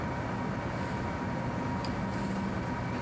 Bolton Hill, Baltimore, MD, USA - Traffic Echo
Late-night traffic heard from a glass-walled hallway.
14 November 2016, ~00:00